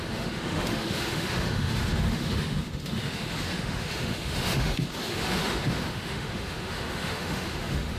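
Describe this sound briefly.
Severe thunderstorm wind and rain buffeting a car, heard from inside the cabin. It is a dense, steady rush with a heavy low rumble that swells louder in gusts a few times.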